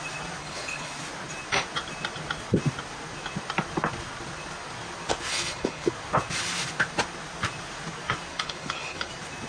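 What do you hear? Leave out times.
Scattered light taps and clicks, about ten of them at uneven intervals over quiet room tone, from hands working bread dough into flat rounds on a kitchen surface.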